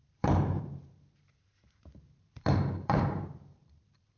erkrath, neandertal, altes museum, steinzeitwerkstatt - steinzeitwerkstatt - faustkeil und baum
klänge in der steinzeitwerkstatt des museums neandertal - hier: bearbeitung eines baumes mit dem faustkeil
soundmap nrw: social ambiences/ listen to the people - in & outdoor nearfield recordings, listen to the people